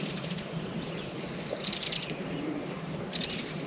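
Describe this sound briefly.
Wild birds chirping and calling, many short high notes and a few falling whistles overlapping.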